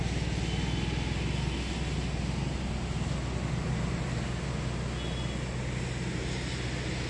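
Steady motor vehicle noise: an even engine hum with road noise, heard from a vehicle driving through the streets.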